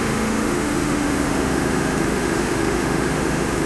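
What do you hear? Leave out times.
Wood-Mizer LT15 Wide portable bandsaw mill sawing through a 28-inch cottonwood log: the engine runs steadily under load with the hiss of the blade cutting.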